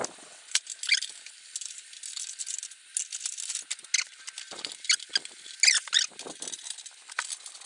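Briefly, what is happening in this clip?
Hand tools and metal fasteners clicking and clinking irregularly as parts are refitted on a lawn tractor engine.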